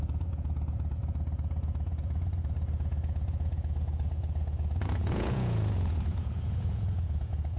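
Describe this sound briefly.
2010 Harley-Davidson Heritage Softail Classic's balanced Twin Cam 96 V-twin idling steadily through aftermarket slip-on mufflers.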